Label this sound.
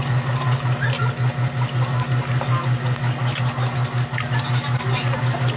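rooster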